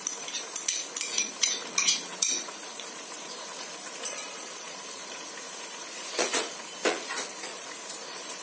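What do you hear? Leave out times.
Fish curry sizzling steadily in a pot on a gas stove.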